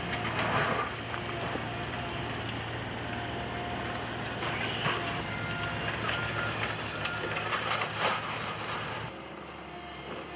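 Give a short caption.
Komatsu hydraulic excavator with a demolition grab running while it tears down a brick wall.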